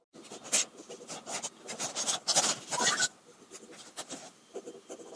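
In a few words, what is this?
pen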